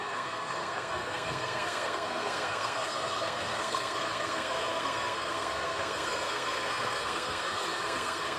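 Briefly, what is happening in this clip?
Narrow-gauge steam locomotive running past close by.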